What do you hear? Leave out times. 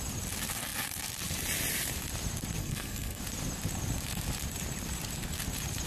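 Open wood fire crackling under a cooking stone, with scattered small pops.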